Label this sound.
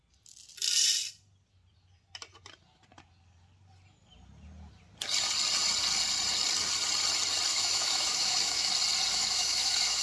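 coffee grinder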